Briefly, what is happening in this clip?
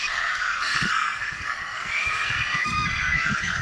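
White stork nestlings begging: a nearly continuous chorus of wavering, squealing calls from several chicks, with irregular low thumps and rumbles mixed in.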